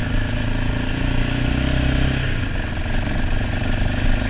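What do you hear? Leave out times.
ATV engine running under way on a gravel trail.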